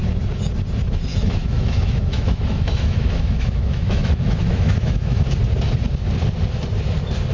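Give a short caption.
Freight cars, including gondolas and covered hoppers, rolling past close by. There is a steady low rumble, and the wheels click over the rail joints.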